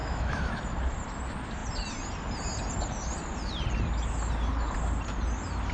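Small birds chirping, with short high whistles and a few falling glides, over the steady footsteps of someone walking on pavement and a low rumble.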